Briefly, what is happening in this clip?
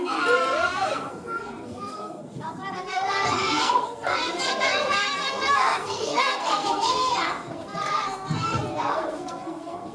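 Many young children's voices talking and calling out at once, a steady high-pitched jumble of overlapping chatter.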